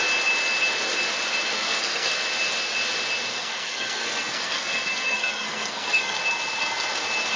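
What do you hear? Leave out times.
O-gauge model trains rolling on three-rail steel track: a steady rushing of wheels on rail with a thin, steady high whine.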